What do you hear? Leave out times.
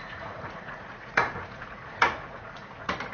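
Curry simmering steadily in a metal pan.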